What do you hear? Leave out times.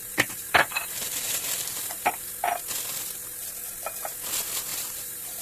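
Dried thyme rustling as it is poured from a bowl into a glass spice jar.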